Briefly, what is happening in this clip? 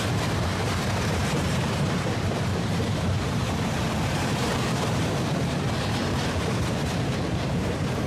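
Railroad flatcars of a maintenance-of-way rail train, loaded with long steel rail, rolling past close by: a steady rumble of steel wheels on the track with faint clicking.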